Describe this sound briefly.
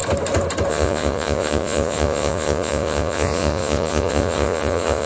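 Computerized sewing machine running a straight stitch through fabric, with a steady rapid rattle and motor hum.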